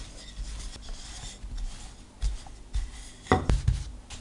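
Wooden rolling pin rolling out bread dough on a silicone baking mat: a soft, low rubbing rumble, with a couple of light knocks about three and a half seconds in, then hands smoothing the dough flat.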